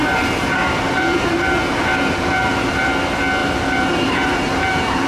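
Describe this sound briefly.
Steady electrical hum and whine of an electric train standing at the platform, several unchanging tones over a constant rumble.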